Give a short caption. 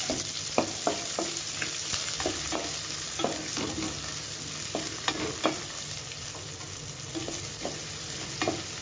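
Chopped onions sizzling in hot oil in a shallow aluminium pan, with a steady hiss, while a spatula stirs them and scrapes and taps against the pan in many short clicks.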